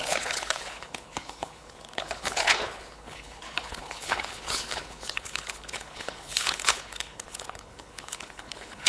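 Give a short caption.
Sheets of paper rustling faintly as they are handled and turned over, in several short bursts with small clicks and shuffles between them.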